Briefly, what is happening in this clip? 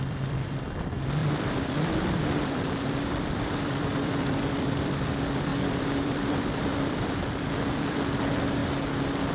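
Model airplane's motor and propeller droning steadily in flight, heard from a camera on the plane, with heavy wind rush over the microphone.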